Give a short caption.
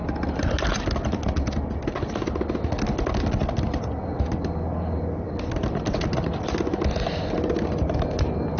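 Typing on a computer keyboard: runs of quick key clicks with pauses between them, as a short question is typed out.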